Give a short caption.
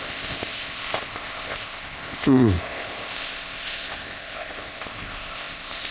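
Food sizzling steadily in a hot cast iron skillet, a high even hiss.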